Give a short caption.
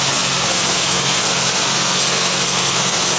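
Recorded gentle rain, an even steady hiss without change, layered with a steady low hum of added tones, the binaural-beat frequencies of the track.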